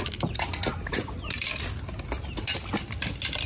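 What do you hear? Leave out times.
Small snail shells clattering and clinking against steel plates in quick, irregular clicks as several people pick through them and suck out the meat.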